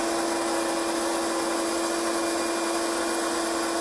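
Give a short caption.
Vacuum cleaner motor powering a vacuum seeder, running at a steady pitch.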